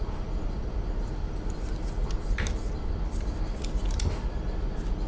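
Light metallic clicks from handling a stainless-steel rubber-band toy pistol's mechanism: one sharper click a little under two and a half seconds in, a few more over the next second and a half, and two quick clicks near the end.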